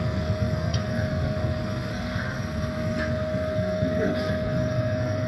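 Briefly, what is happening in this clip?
Honey bee colony buzzing as a steady low drone, disturbed as its comb is cut from the wall cavity.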